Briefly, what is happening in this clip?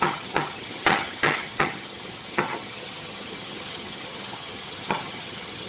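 A chef's knife chopping a potato on a plastic cutting board.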